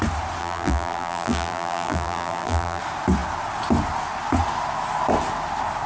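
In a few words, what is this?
footsteps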